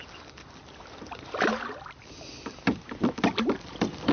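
A hooked bass splashing and thrashing at the water's surface beside a kayak as it is played to the boat: one sharp splash under two seconds in, then a quick irregular run of splashes in the last second and a half.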